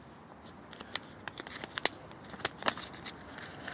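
Small plastic tackle packet crinkling in the hands as a length of rig sleeve is taken out of it: a run of quick, irregular crackles and clicks.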